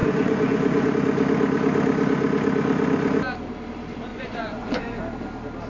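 JCB backhoe loader's diesel engine running steadily close by; about three and a half seconds in it drops away suddenly, leaving quieter background noise with faint voices.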